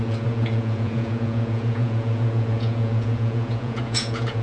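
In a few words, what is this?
hand tools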